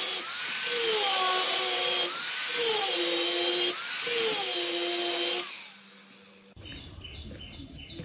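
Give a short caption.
Angle grinder cutting through an old steel chain sprocket.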